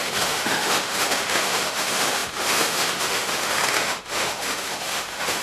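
Black tissue paper crinkling and rustling continuously as a wrapped package is unfolded by hand, with a brief break a little past three and a half seconds in.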